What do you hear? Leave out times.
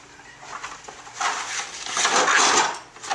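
Hand tools and packing supplies clattering as they are dropped into a plastic milk crate.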